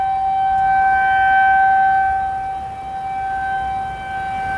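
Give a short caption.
Federal Signal 2001-SRN rotating outdoor warning siren sounding its steady alert.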